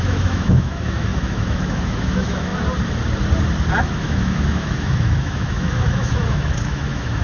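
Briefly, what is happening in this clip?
Street noise dominated by a steady low rumble of a nearby car engine and traffic, with faint voices in the background.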